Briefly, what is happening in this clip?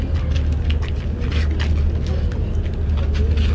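A steady low rumble runs throughout.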